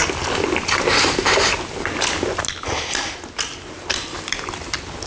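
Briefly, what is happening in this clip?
Close-miked eating sounds: chewing and lip smacks of people eating braised dried pollack and noodles, with many small clicks from chopsticks on plates.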